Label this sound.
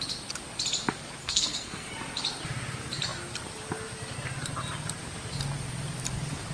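birds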